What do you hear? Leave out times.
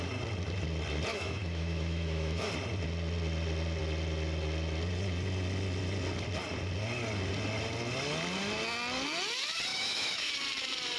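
Suzuki GSX-R750 inline-four sport bike engine and exhaust, heard from close to the muffler while riding.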